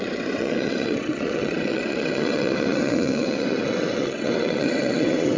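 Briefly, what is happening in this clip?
Simulated engine sound from a Sense Innovations ESS Dual Plus sound unit, played through the speakers of a Traxxas TRX4 RC crawler as it drives.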